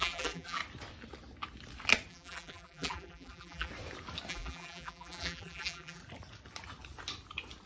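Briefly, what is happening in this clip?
Norwegian Elkhounds biting and chewing raw chicken legs: irregular wet crunches and mouth clicks.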